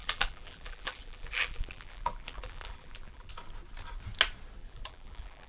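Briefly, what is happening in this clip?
One-handed bar clamps, set up as spreader clamps across a wooden chair frame, being placed and pumped: an irregular run of sharp clicks and clacks from the trigger handles ratcheting and the clamps knocking against the wood.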